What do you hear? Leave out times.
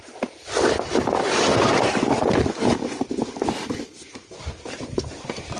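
Thick plastic sheeting rustling and crinkling as it is pulled and handled in a crawlspace, with irregular scuffs and knocks from a person shifting on the dirt and working beside a plastic bucket.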